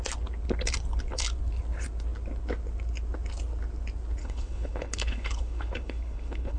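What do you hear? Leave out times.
Close-miked biting and chewing of cream-filled pastry puffs: many small, sharp mouth clicks and smacks, irregular throughout, over a steady low hum.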